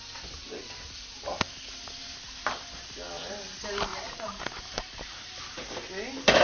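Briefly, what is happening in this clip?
Chopped tomatoes and chilies sizzling in a frying pan as they are stirred.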